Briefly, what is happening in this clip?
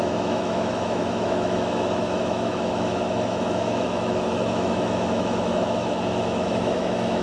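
Tow boat's engine running steadily at speed, its note stepping slightly up or down a few times, over the constant rush of the churning wake.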